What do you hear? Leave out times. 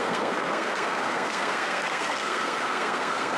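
River water rushing along the hull and bow wave of a passing small cargo ship, with a faint steady high whine throughout.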